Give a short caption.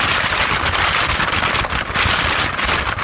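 Motorcycle cruising at motorway speed: a steady rush of wind buffeting the microphone, with an irregular crackle through it and road noise underneath.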